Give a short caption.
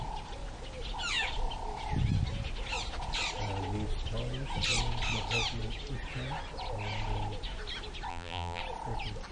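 Wild birds calling in the bush.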